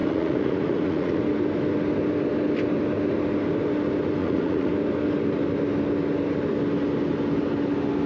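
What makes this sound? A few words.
excavator engine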